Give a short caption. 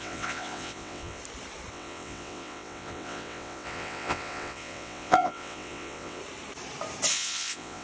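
Meat cleaver chopping through lamb ribs on a wooden stump block: a series of sharp chops.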